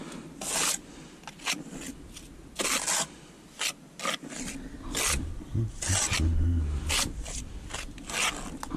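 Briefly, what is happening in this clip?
Small steel pointing trowel scraping lime mortar off a larger trowel and pressing it into brick joints.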